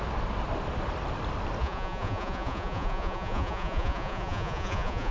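Steady rushing of the river current, with a low rumble from wind on the microphone.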